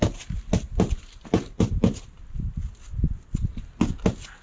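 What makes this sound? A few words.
knocking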